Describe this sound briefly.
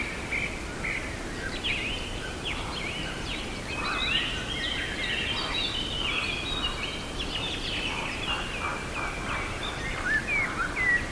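Wild birds singing and calling: a dense stream of quick chirps, trills and rapid repeated notes over a faint steady background hiss.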